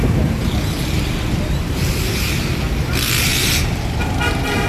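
Wind buffeting the microphone over the noise of dense road traffic below, with a short hiss a little over three seconds in.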